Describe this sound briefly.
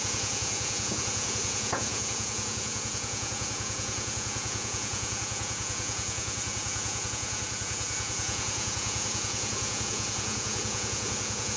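Sawmill band saw running and ripping a plank of albasia (sengon) wood, over the steady drone of the machine's drive and a steady high whine.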